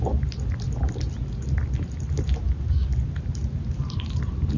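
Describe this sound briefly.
Kittens eating from bowls: faint, scattered clicks and smacks of lapping and chewing.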